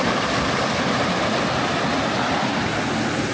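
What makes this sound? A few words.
waterfall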